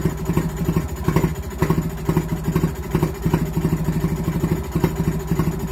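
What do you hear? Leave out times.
1935 Villiers WX11 single-cylinder stationary engine running steadily, an even rapid beat of firing strokes at a constant speed.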